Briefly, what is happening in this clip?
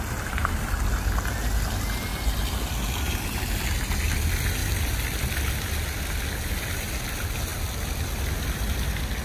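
Steady splash and hiss of a park fountain's jet falling into its pond, over a low steady rumble.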